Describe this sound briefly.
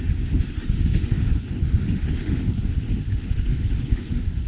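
Wind buffeting the camera microphone over the rattle and rumble of a mountain bike riding over a dirt trail, a dense, steady, choppy low rumble throughout.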